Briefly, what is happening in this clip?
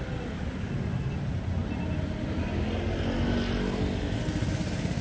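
Motorbike traffic on a city street: engines running past over a steady low rumble of traffic.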